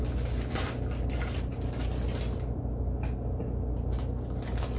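Hands unwrapping and handling an adjustable measuring spoon set: a string of soft rustles and small clicks, dense in the first half and sparser after, over a steady low hum.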